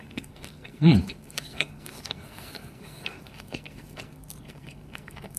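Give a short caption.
Close-up eating sounds: flaky puff pastry of a beef Wellington crackling and crunching as it is bitten, torn and chewed.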